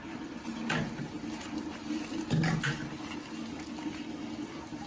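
Tap water running as raw crab pieces are rinsed by hand, with a few sharp knocks of shell, the loudest about two and a half seconds in.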